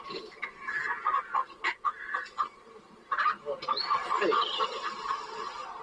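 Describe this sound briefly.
Men laughing in repeated short bursts.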